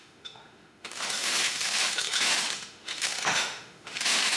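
Packaging crinkling and rustling as an item is unwrapped and handled. It comes in uneven stretches starting about a second in, with a sharp crackle before the loudest, steadier rustle near the end.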